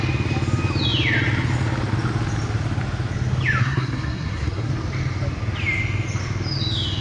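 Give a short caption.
Birds calling over and over with short, downward-sliding whistles, over a steady low hum.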